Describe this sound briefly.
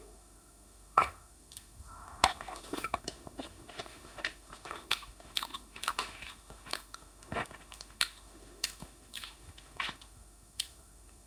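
Close-miked eating sounds: chewing milk-soaked chocolate layer cake.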